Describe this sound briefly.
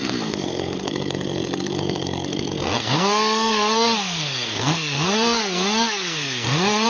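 Husqvarna 562 XP two-stroke chainsaw limbing branches off a felled trunk.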